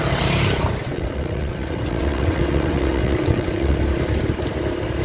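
Vehicle running steadily on the move, with a low rumble, a brief hiss in the first second and a steady hum from about two seconds in.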